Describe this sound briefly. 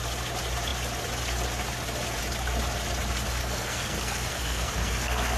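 Steady rush and gurgle of pond water, from the airlift circulator's outflow bubbling at the floating garden pad and a small rock waterfall, over a low steady hum.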